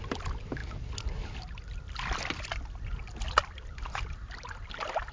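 Small splashes and drips of water as hands work in a landing net sitting in the lake beside the boat, with a sharper splash about three and a half seconds in, over a low steady rumble.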